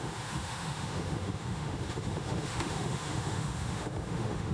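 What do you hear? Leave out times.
Wind buffeting the microphone in a steady low rumble, with waves breaking on a pebble beach.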